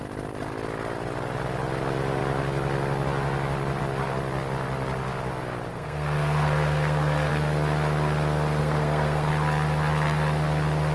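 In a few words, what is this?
aircraft engine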